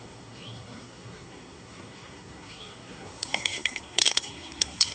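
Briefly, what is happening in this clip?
Instant ramen noodles being slurped and eaten, with chopsticks clicking against the bowl.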